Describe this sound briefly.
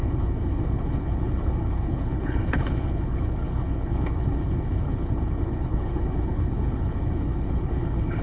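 Steady low rumble of a car's interior, with a few faint clicks from fingers tapping the dashboard touchscreen.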